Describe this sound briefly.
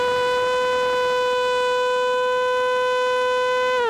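FPV quadcopter's motors and propellers whining, heard from the onboard camera. The pitch rises as the motors spin up for a climb, holds.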